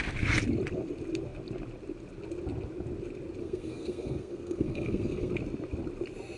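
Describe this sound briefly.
Scuba regulator breathing underwater.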